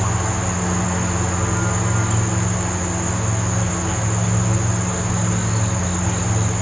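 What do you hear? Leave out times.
Crickets trilling steadily in one high, fast-pulsing note, over a low steady hum.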